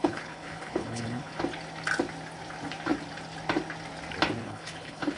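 Chicken leg frying in dark sauce and oil in an electric skillet, sizzling and bubbling steadily while a wooden spoon bastes it. Frequent sharp pops and clicks come through irregularly, about two a second.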